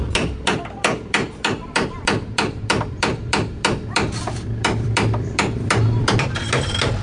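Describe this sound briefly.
Hammer driving a chisel into the sheet-steel roof of a Maruti Omni van to cut it away.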